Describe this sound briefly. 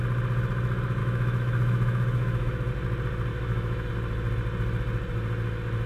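Single-engine light aircraft, a Grumman AA-5A Cheetah with its four-cylinder Lycoming O-320, droning steadily with its propeller, heard from the cockpit on approach to land.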